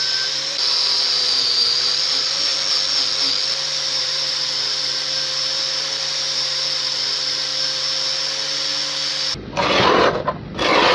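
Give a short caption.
Hand abrasion of a rusty pruner handle clamped in a vise: rapid scraping strokes of a flat abrasive block on the metal.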